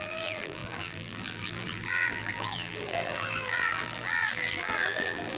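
Crows cawing several times, the loudest caw about one and a half seconds in and more near the end, with other birds chirping in the background.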